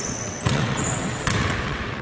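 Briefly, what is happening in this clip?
Basketball dribbled on a hardwood gym floor.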